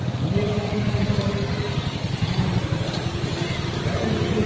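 Small motorcycles riding past one after another at low speed, their engines running with a pitch that rises and falls as each bike goes by.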